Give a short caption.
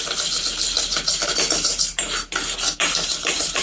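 A stainless steel spoon beating instant coffee, sugar and a little hot water in a small steel pot, scraping and clinking rapidly against the pot.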